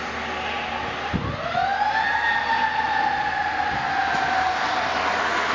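Fire engine siren starting with a low thump about a second in, rising quickly in pitch and then slowly falling. A low engine and traffic rumble sits underneath.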